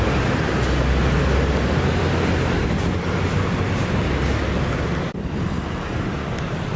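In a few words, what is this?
traffic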